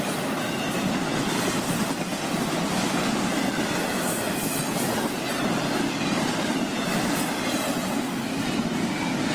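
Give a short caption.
Florida East Coast Railway intermodal freight cars rolling past at speed: a loud, steady rumble and clatter of steel wheels on the rails.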